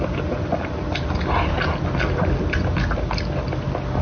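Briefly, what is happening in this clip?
Close-miked eating sounds: spicy hot-pot noodles slurped and chewed in irregular bursts.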